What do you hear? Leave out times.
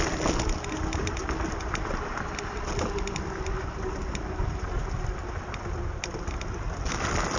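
Wind buffeting a handlebar-mounted camera and bike tyres rumbling over a gravel trail, with a run of quick clicks and clatters as the e-bike rolls across a wooden bridge deck.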